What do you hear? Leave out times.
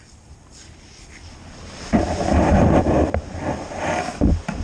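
Long-handled beach sand scoop digging in wet sand.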